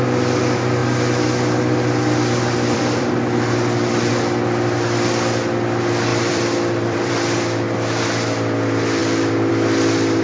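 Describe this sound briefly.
Motorboat engine running steadily underway, with water hissing along the hull in a pulsing rhythm.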